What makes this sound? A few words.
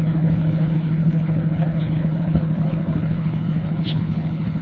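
boat engine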